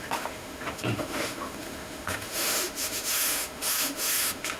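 Hands rubbing and smoothing a sheet of heavy watercolour paper, pressing a freshly glued album page down onto its spine strip. A few sharp taps of paper come in the first half, and several sweeping rubbing strokes in the second.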